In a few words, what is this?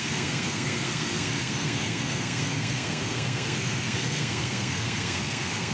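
freight train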